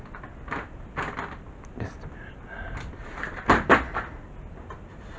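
Handling of a cardboard toy box and its packaging: scattered light rustles and taps, with two louder knocks close together about four seconds in.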